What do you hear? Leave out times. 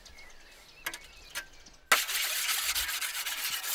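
Scythe blade being honed with a whetstone.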